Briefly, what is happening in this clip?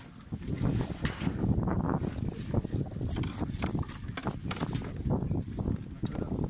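Nylon fishing net being handled and cut by hand in a small boat: rustling with many small clicks and ticks.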